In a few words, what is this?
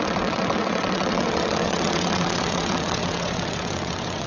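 tractor engine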